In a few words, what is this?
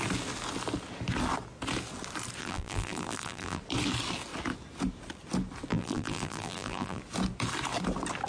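slime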